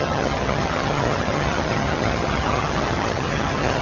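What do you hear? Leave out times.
Steady rushing and churning of water-park pool water around riders in inner tubes.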